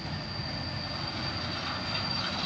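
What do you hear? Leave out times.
Freight train of covered hopper wagons rolling past, its wheels squealing on the rails in high, drawn-out tones over the steady rumble.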